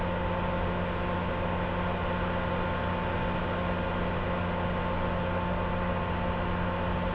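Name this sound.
rail grinder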